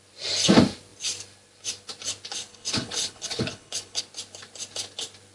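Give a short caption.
A carrot being peeled with a hand blade.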